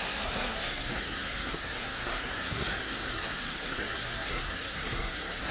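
Steady, even outdoor hiss with a low rumble underneath.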